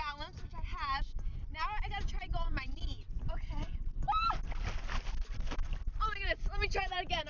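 Voices exclaiming over a steady low wind rumble on the microphone, with a splash of water about four and a half seconds in as the rider tips off a boogie board.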